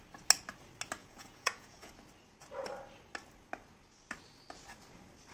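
A few sharp clinks and taps of a utensil against a steel pot and a plate while syrup-glazed apple slices are handled. Twice a short voice-like sound is heard.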